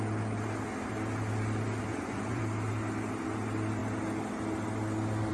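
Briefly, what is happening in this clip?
OXBO green bean harvester's engine and machinery running steadily, a low hum with steady higher tones above it.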